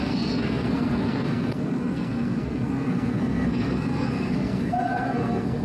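Steady low rumble with faint voices.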